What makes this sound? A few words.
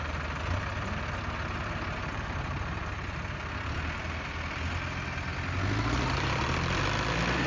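tractor engine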